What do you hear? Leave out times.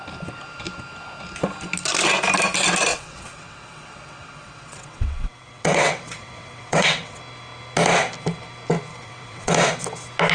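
Small clicks and scratches of a steel awl and ruler being worked on an ash board.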